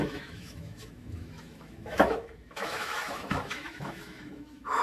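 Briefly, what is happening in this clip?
Handling noises: a plastic bag of small parts and paper being rustled.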